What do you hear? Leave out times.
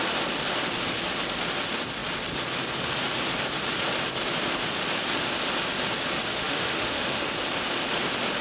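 Heavy rain beating on a car's roof and windshield, heard from inside the cabin as a steady, dense hiss.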